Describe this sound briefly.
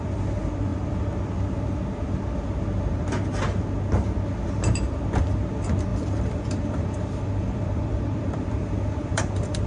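Ratchet spanner tightening the bolts of an air-conditioner condenser wall bracket.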